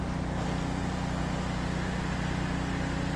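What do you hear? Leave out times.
Electric arc welding on steel, a continuous crackling sizzle over a steady low hum.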